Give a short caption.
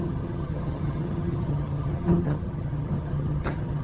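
Utsunomiya Light Line tram running on its track, heard inside the car: a steady low rumble with scattered light clicks.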